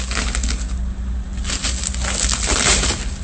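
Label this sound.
cling film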